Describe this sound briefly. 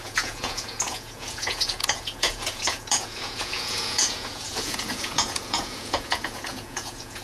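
Dishes and utensils clinking and clattering while rice is being made.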